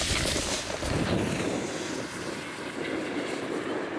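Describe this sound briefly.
Children's voices and shouts in the background over wind noise.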